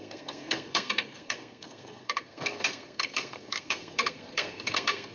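Metal serving spoons clacking and scraping against large steel biryani pots and plates: an irregular run of sharp metallic clicks, several a second.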